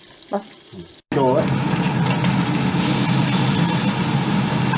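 Marinated sardines shallow-frying in hot oil in a pan: a steady sizzle that cuts in abruptly about a second in and holds even after that.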